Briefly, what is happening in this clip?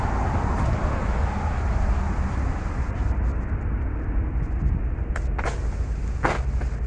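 Knife cutting through the thick peel of a pequi fruit.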